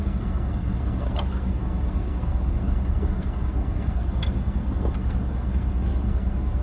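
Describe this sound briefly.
Car engine idling, a steady low hum heard from inside the cabin.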